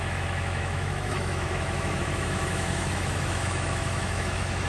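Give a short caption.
Mitsubishi ME30 mini excavator's diesel engine running under hydraulic load as the boom and arm move, its note shifting with the load.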